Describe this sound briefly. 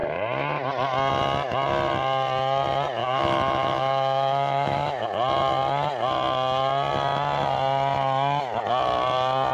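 Stihl two-stroke chainsaw running at high revs while ripping lengthwise through a teak log.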